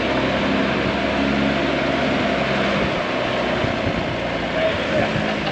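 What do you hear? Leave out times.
Mercedes-Benz Unimog truck's diesel engine running as it pulls out and drives past, its pitch rising and falling as it moves off.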